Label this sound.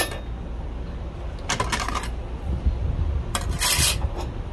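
saw blade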